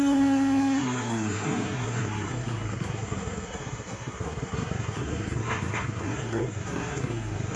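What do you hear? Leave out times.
Honda Supra X125 carburetted single-cylinder motorcycle engine running as the bike rolls and slows.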